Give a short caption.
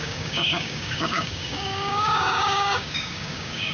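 A fish being cut on a boti, a curved blade fixed upright on a base: scattered clicks and scrapes as flesh and bone are worked against the blade. Poultry calls a few times in the background.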